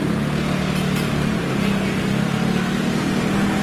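A motor vehicle engine running steadily under a constant wash of street noise.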